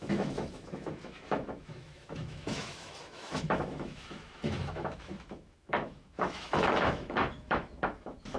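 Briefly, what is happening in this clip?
Lumber boards being slid in and handled, wood scraping and knocking on wood in irregular clusters.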